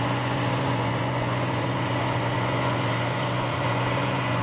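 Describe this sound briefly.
Rice combine harvester on crawler tracks running steadily while harvesting paddy: a constant diesel engine note with the machine's threshing and straw-handling noise.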